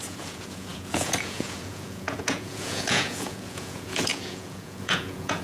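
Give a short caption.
Ratchet torque wrench clicking in short runs as T40 Torx bolts on a motorcycle's pillion grab rail and rear tray are snugged up, with the odd clink of metal tools.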